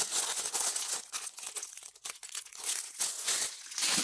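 Clear plastic wrapping crinkling as it is peeled off a rolled fabric desk mat, crackling on and off and busiest in the first second.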